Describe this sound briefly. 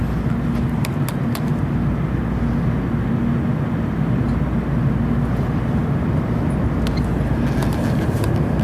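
Interior of a JR Central N700A Shinkansen train pulling out of a station and gathering speed: a steady low rumble with a faint hum, growing gradually louder as the train speeds up, with a few faint clicks.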